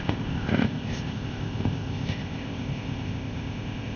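Light single-engine propeller airplane in flight: engine and propeller droning steadily at an even pitch.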